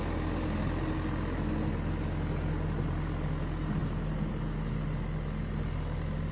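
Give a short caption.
Escorts backhoe loader's diesel engine running, a steady low hum.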